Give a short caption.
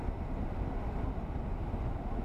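Road vehicle travelling at steady speed: continuous engine and road noise with wind on the microphone.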